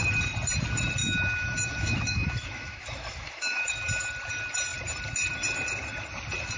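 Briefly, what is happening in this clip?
Cowbells on grazing cattle ringing on and off as the animals move, with gusts of wind rumbling on the microphone.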